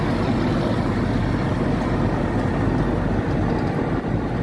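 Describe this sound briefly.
Steady road and wind noise from inside a car moving on an expressway, with a low engine drone from heavy trucks running alongside.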